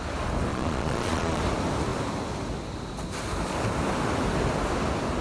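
Small surf waves breaking and washing up onto a sandy beach, with wind rumbling on the microphone.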